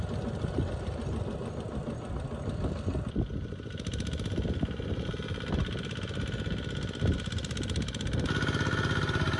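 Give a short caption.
Two-wheel walking tractor's single-cylinder diesel engine chugging under load as it hauls a trailer of rice sacks through deep mud.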